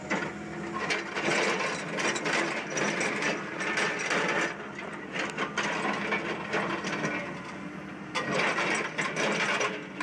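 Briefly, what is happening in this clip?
Cat 315D excavator ripping through hard rock: its diesel engine runs under load while the ripper tooth grinds and scrapes against the rock in repeated rough strokes, with broken rock grating and knocking.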